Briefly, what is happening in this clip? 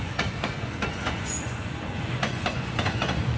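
Double-stack intermodal container train rolling slowly past: a steady rumble with irregular clicks and clanks from the wheels and cars, and short high squeals.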